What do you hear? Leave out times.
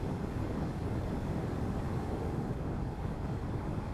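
KTM 990 Super Duke's V-twin engine accelerating.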